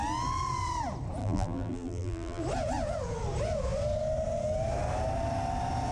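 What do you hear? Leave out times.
Whine of an FPV racing quadcopter's four Cobra 2205 2300 kV brushless motors spinning 5-inch three-blade props, heard onboard, its pitch swooping up and down with the throttle over a low rush of air.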